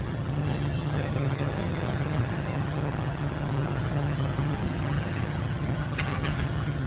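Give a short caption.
City street ambience: a steady rumble of motorbike and car traffic with people's voices chattering.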